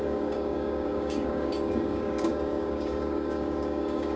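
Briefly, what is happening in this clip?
Steady hum of a machine running in the room, several held tones that do not change, with a few faint clicks and taps over it.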